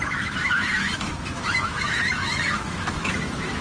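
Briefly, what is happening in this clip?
Kiddie fairground train running along its track: a steady low hum.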